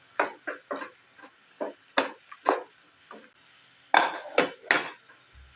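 Cookware clatter: about ten short, sharp knocks and clinks on a metal saucepan. The loudest cluster, three knocks about four seconds in, comes as a glass lid is set on the pan.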